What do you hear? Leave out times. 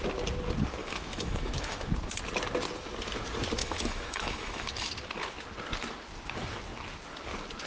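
Mountain bike on a dirt forest singletrack: a steady low rumble of tyres and wind on the microphone, with the chain and frame rattling. Sharp knocks come over roots and bumps.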